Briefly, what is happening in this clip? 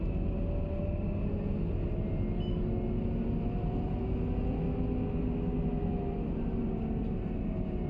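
Scania K230UB city bus's five-cylinder diesel engine and drivetrain running at a steady cruise, heard from inside the passenger cabin over road noise, with a faint whine that slowly wavers in pitch.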